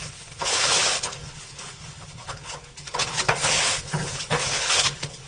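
Handling noises, rustling with a few light knocks, in several short bursts.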